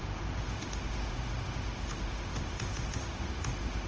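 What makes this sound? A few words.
computer keyboard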